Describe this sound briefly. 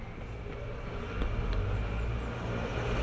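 Village street ambience.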